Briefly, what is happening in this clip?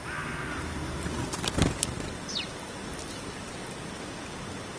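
Small wild birds calling around a garden seed feeder.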